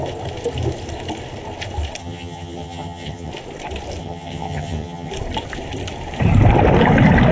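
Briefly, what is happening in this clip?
Scuba diver breathing through a regulator.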